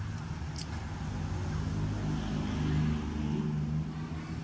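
A road vehicle's engine passing close by, growing louder to a peak about three seconds in and then fading.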